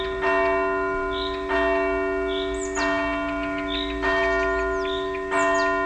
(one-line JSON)
{"title": "Kelmė, Lithuania, funeral bells", "date": "2019-06-12 12:05:00", "description": "at the church. bells tolling for the deceased one", "latitude": "55.63", "longitude": "22.93", "altitude": "129", "timezone": "Europe/Vilnius"}